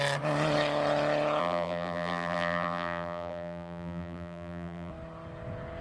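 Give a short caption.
Three small front-wheel-drive rally cars, among them a Peugeot 205 GTI and a Renault Clio, pass one after another with engines at high revs. Each engine note rises as the car nears and drops in pitch as it goes by.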